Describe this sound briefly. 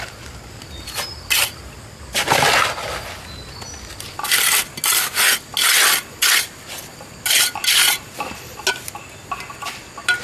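Irregular clinks and knocks of hard objects, some with a short metallic ring.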